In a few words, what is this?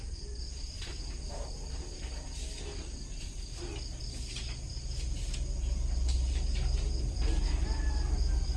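rooster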